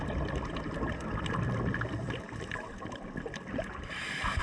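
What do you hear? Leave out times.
Scuba diver's regulator breathing recorded underwater.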